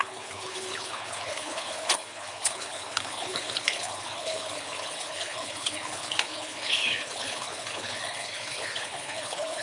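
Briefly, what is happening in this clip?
Steady hiss of rain, with scattered sharp clicks of green mussel shells being handled and pulled apart by hand.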